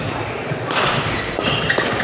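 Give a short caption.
Badminton rally: rackets hitting the shuttlecock and court shoes squeaking on the floor, with several sharp short sounds.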